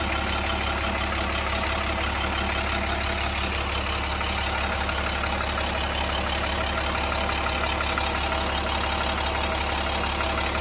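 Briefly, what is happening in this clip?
A 2004 International 3000 school bus's diesel engine idling steadily.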